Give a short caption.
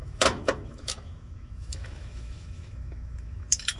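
Irregular sharp clicks and clinks of small metal parts, screws and wire terminals being handled by hand while the contactor is being changed in an air-conditioner condenser's control panel, over a steady low rumble.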